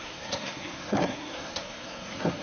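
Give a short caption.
A few short knocks and clunks from fitting a vehicle battery and connecting its terminals in an engine bay.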